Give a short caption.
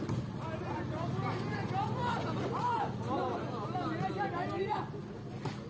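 Volleyball being struck during a rally.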